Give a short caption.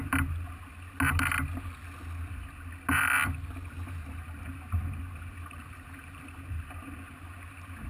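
Farr 40 racing yacht moving through the water under sail.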